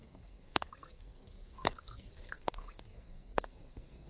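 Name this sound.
drip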